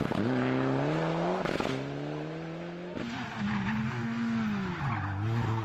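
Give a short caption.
Rally car engines accelerating hard past the roadside, one after another, their pitch rising steeply and dropping back at each gear change.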